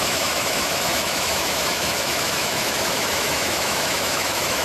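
Steady rush of a mountain valley stream, an even hiss of running water.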